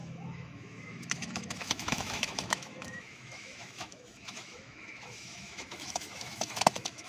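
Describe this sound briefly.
High-flyer pigeons in their loft: soft pigeon sounds with scattered sharp clicks and taps, which come in two busy spells.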